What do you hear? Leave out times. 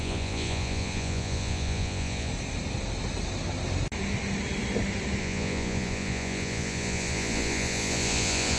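Loud, steady roar of floodwater rushing through the barrage gates, with a faint low hum underneath at times.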